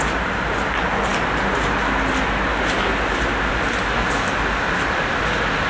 berlin: friedelstraße - the city, the country & me: night traffic
cyclists, passers by, taxis
the city, the country & me: october 6, 2012
Berlin, Germany, 6 October